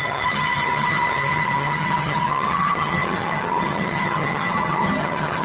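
Vienna U-Bahn metro train running along the platform as it pulls out, with a steady high whine and a continuous rumble on the rails; the whine rises slightly in pitch about halfway through.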